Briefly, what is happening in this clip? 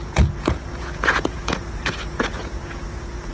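A ball being kicked and bouncing on asphalt, with footsteps.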